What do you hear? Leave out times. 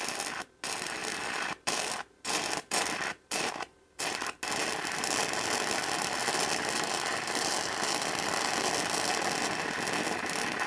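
Arc welding bolt heads onto a steel plate, the arc crackling steadily.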